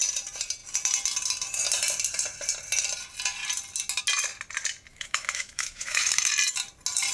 Sound effects > Objects / House appliances
Metallic rustling, tinny rattling
A field recording of random scraping, rattling and rustling with small metallic objects.
metallic, Rattling